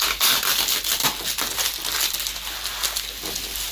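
Bubble wrap crinkling and crackling as it is pulled open by hand. A loud burst about half a second in, busy crackling for the next second or so, then quieter crackles.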